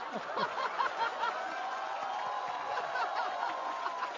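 Studio audience laughing and chuckling, with a long held call rising over the laughter about two seconds in.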